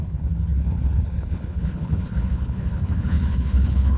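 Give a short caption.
Caltrans F59PHI diesel locomotive moving a bilevel passenger train off from the platform.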